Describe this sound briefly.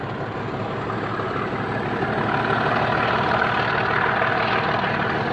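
Class 37 diesel-electric locomotive's English Electric V12 engine working as it hauls a train away along the line, with a thin high whistle that rises slowly in pitch.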